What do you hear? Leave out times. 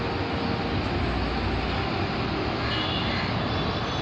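Steady traffic noise from vehicles passing on the elevated road overhead.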